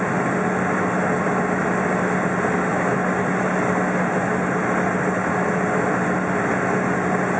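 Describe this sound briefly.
A Cessna's engine and propeller running steadily as the plane taxis, heard from inside the cabin as an even drone with a constant low hum.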